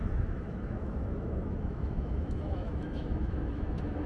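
Open-air rooftop ambience: wind rumbling on the microphone over a steady wash of city noise from the streets far below, with faint voices of people nearby.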